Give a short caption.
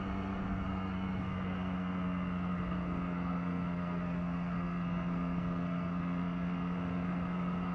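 Motorcycle engine running at a steady highway cruise, heard from the rider's seat, its note sinking slowly over a constant rush of wind and road noise.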